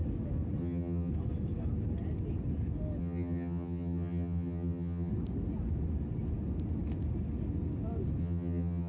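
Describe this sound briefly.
Airliner cabin noise: the steady, even rumble of the engines and airflow, with a faint steady hum above it.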